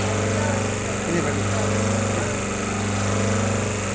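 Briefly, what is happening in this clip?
Electric motor and hydraulic pump of a semi-automatic hydraulic paper plate making machine running with a steady low hum.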